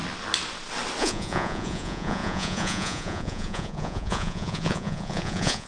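A wheeled travel bag rolled over stone tiles and pavement: a low rumble from the wheels, with sharp knocks as it bumps over joints and edges.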